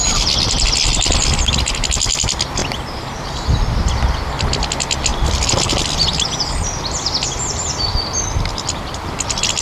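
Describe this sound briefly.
Goldfinches twittering at a seed feeder: bursts of high, tinkling chirps that come and go several times.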